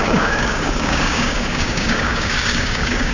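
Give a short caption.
Electric mountain bike riding fast downhill on a leaf-covered dirt trail: a steady rush of wind noise on the microphone over the rolling noise of the tyres.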